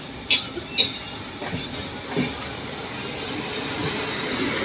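Passenger train running, its coach rattling and clattering steadily, with a few sharp clicks in the first second and a couple of low knocks a little later.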